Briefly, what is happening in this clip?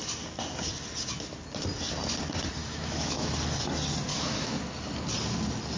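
A smartphone's cardboard box and paper inserts handled during unboxing: irregular rustling and scraping, with sharp clicks and taps as the lid, leaflet and phone are moved.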